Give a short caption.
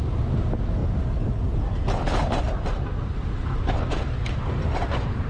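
Wind rumbling on the microphone of a camera on a moving bicycle.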